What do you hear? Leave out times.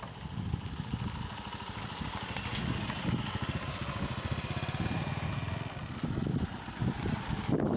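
Small motorcycle engine running as the bike rides along, a steady low rapid pulsing.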